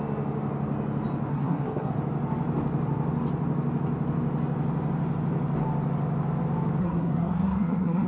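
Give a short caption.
Diesel engine of a KiHa 185 railcar heard from inside the carriage, running steadily.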